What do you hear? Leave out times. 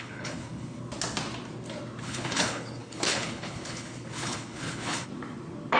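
Dry cereal pouring from a plastic bag into a ceramic bowl.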